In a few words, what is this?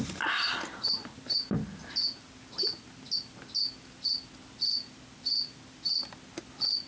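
cricket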